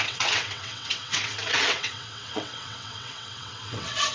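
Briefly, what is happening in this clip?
Popcorn kernels shaken from a plastic bag into a pan of oil.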